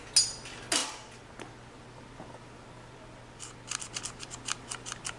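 Sharp metallic clicks and ticks from a Harley-Davidson Sportster Ironhead motorcycle. Two louder clicks with a brief ring come about half a second apart near the start, then about a dozen lighter, irregular ticks near the end, over a steady low hum.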